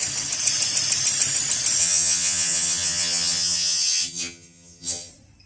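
Heavy-duty automatic pattern sewing machine stitching thick nylon webbing at a rapid, even rhythm; it stops about four seconds in, followed by two short knocks.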